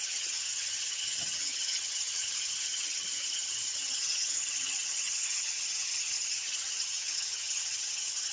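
Lamb loin chops frying in garlic and herb butter in a pan: a steady sizzle.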